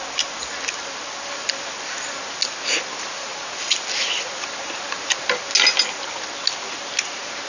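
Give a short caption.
A person eating noodles close to the microphone: chewing, slurping and wet lip smacks heard as many short, irregular clicks, with a few longer slurps and occasional clicks of a spoon and chopsticks against the pot.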